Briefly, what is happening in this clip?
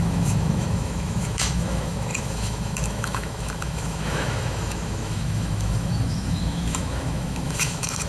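Small metal clicks and scrapes of needle-nose pliers gripping and bending paperclip wire into a rod eyelet.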